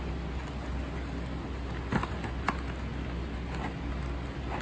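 A handful of short crinkles and taps of clear plastic packing film and cardboard being handled, the sharpest a little over two seconds in, over a steady low hum.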